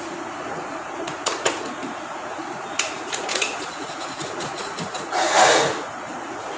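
Handling of an aluminium foil takeaway tray and food packets: scattered light clicks and crinkles, with one louder, longer rustle about five seconds in, over a steady hiss.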